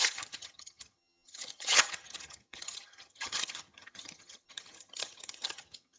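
Foil trading-card pack wrapper crinkling and tearing as it is opened by hand, in several uneven bursts, the loudest about two seconds in.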